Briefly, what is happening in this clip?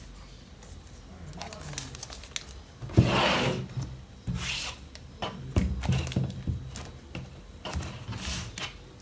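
Unboxing sounds of a MacBook Air's packaging: the white cardboard box and its inner parts and paper pack sliding and rubbing, and the laptop's protective plastic film rustling. Several knocks come as the laptop and box pieces are set down.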